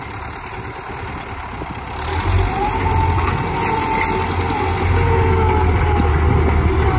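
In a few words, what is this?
tractor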